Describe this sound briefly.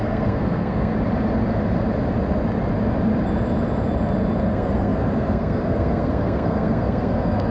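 A large car ferry's engines and thrusters run as it pulls away from its berth: a steady, loud low drone and churning rumble that holds even throughout.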